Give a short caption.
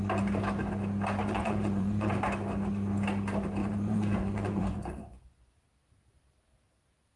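Midea front-loading washing machine drum turning in its wash cycle: a steady motor hum under wet laundry tumbling, with frequent light clicks and knocks against the drum.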